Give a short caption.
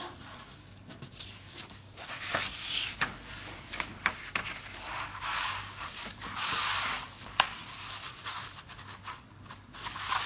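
A sheet of paper being folded by hand, with fingers sliding and pressing along the creases.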